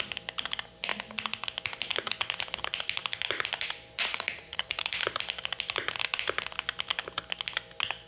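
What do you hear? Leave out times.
Continuous fast typing on a Mode 80 mechanical keyboard with lubed Lavender switches in an FR4 plate, gasket-mounted and foam-filled: a steady stream of muted key strokes broken by a few short pauses. The builder thinks the muted sound may come from too much foam in the build.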